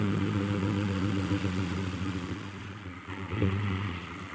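Mitsubishi Fuso dump truck's diesel engine running at raised revs while the hydraulic hoist tips the bed, then easing back and quieter from about halfway through, with a short louder bump about three and a half seconds in.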